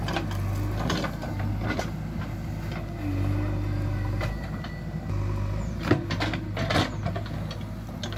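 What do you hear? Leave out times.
JCB 3DX backhoe loader's diesel engine running steadily under load while the backhoe bucket digs and scrapes through soil and brush, with frequent knocks and crackles as ground and vegetation are broken up.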